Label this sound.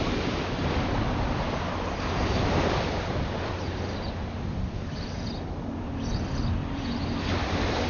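ocean waves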